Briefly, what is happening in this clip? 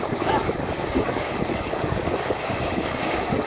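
An old tyre being dragged over a concrete road by a yoked pair of Ongole bulls in tyre-pulling training: a continuous rough scraping rumble.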